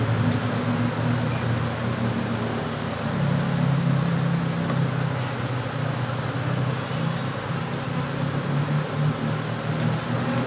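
Asian honey bees (Apis cerana) buzzing in a steady, slightly wavering low hum around an opened hive.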